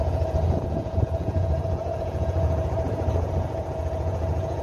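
A fishing boat's engine running steadily: a low drone with a faint, steady higher whine above it.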